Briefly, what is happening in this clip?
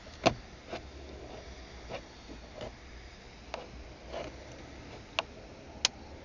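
Sharp plastic clicks and snaps, about ten of them spread unevenly.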